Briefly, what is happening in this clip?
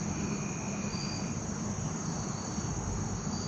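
Insects calling.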